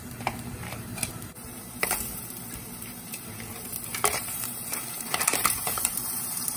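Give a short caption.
Onion-tomato masala sizzling and bubbling in a pan, with scattered knocks and scrapes as it is stirred.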